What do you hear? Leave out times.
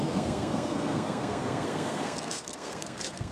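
Sea surf breaking close by on a beach.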